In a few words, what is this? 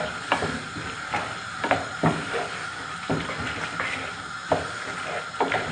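stirring pan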